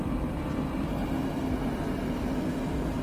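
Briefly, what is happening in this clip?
Homemade propane forge burner running steadily at full flame: a constant rush of gas and fire with a low hum underneath.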